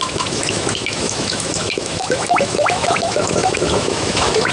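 Coconut oil poured in a steady stream from a plastic bottle into a black iron kadai, with a continual patter of small drips and splashes.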